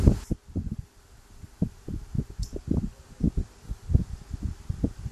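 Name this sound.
thumps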